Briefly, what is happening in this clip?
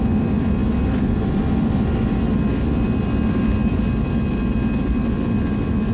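Cabin noise of an Airbus A320 rolling on the runway: a steady, heavy low rumble from the jet engines and airframe.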